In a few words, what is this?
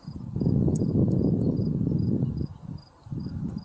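cricket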